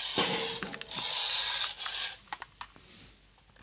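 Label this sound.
toy excavator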